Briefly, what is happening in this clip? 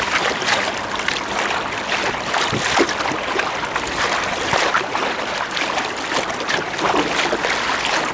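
Water splashing and lapping against a kayak's hull as it moves, with wind on the microphone. A few sharper splashes or knocks stand out.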